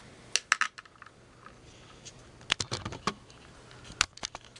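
Handling noise from a small video camera being picked up and moved: a scattering of sharp clicks and knocks.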